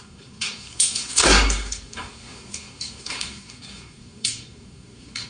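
One shot from a Mongolian horsebow: a lighter click, then about one and a half seconds in a single loud, sharp thwack of the bowstring's release and the arrow striking the target. Afterwards come a few faint clicks of arrows being handled and nocked.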